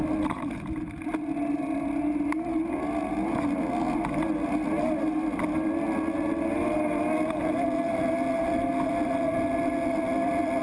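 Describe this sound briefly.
Motorboat engine running steadily under way.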